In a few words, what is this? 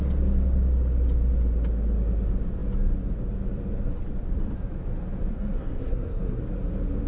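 truck engine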